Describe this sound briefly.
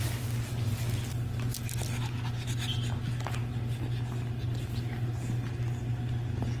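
Shih Tzu puppies playing: scuffling and rustling on a shaggy rug with scattered small knocks.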